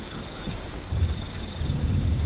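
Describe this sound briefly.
Steady rain falling, with frogs calling: short repeated calls in clusters and a pulsing high note running on and off.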